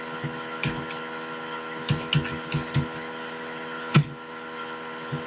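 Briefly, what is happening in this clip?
Computer keyboard keys clicking irregularly as text is typed, over a steady electrical hum made of several fixed tones.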